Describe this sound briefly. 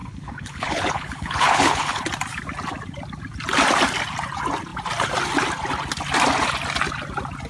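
Hands and arms splashing and sloshing through shallow muddy water while groping for fish in the mud. The splashes come in irregular bursts.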